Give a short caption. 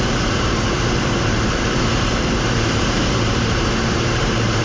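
Cessna 180's Continental O-470 six-cylinder engine and propeller running steadily in flight, an even drone that holds without change.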